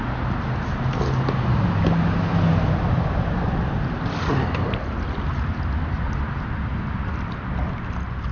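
Plastic sit-on-top kayak being pushed off a mud bank with the paddle and paddled away: the hull rubs and scrapes with a low rumble, then water sloshes with a few light knocks of the paddle.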